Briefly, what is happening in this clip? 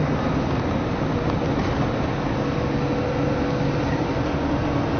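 Steady running noise heard from inside a moving train.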